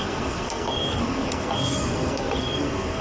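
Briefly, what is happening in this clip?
Control-panel keypad of a biosafety cabinet beeping with each button press.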